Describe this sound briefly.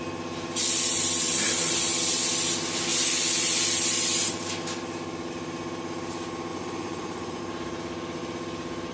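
Concrete batching plant machinery running: a steady hum of motors with several tones.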